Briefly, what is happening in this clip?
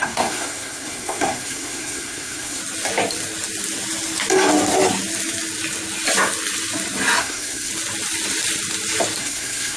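Chow mein noodles stir-fried over a high gas flame: a faint steady sizzle.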